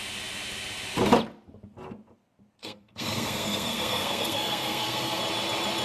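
Makita cordless drill turning a hole saw through the aluminium floor of a boat's anchor well. Steady running, then a loud knock about a second in and the drill stops; after a short burst it runs steadily again from about three seconds in, with a high whine.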